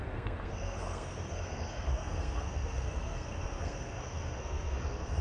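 Train running with a steady low rumble, joined about a second in by a high, steady whine.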